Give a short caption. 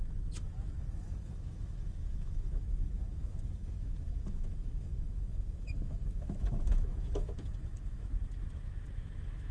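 A 1989 Chevrolet Chevette 1.6 SL's four-cylinder engine, heard from inside the cabin as the car pulls away and drives. It runs low for the first part.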